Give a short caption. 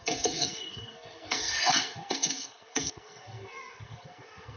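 Steel spoon scraping and clinking against the inside of a stainless-steel mixer-grinder jar as ground oats and peanuts are stirred, in irregular clinks.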